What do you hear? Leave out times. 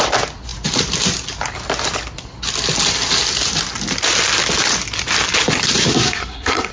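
Plastic candy packaging crinkling and rustling as bags of Easter candy are handled and piled up, with scattered sharp knocks of packages and boxes being set down.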